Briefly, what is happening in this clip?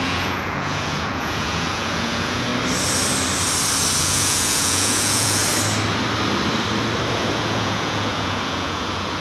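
Otokar Kent 290H city bus pulling in and idling at a stop.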